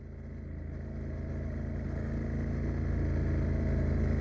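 Motorcycle engine running at a steady speed, fading in from silence.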